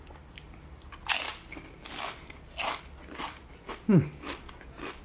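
Close-miked biting and chewing of sauce-covered tortilla chips: several sharp crunches in quick succession, then a loud crunch with a short falling hum about three and a half seconds in, and softer chewing after it.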